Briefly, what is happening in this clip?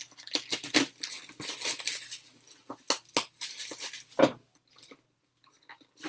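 Foil wrappers of Intrigue basketball card packs crinkling and tearing as packs are handled and opened, with cards shuffled in the hand. Irregular crackling in clusters, with a few sharper snaps.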